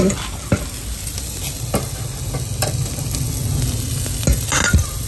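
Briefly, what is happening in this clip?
Chicken sizzling over charcoal on a kettle barbecue grill, with metal tongs clinking against the grill grate and a steel bowl.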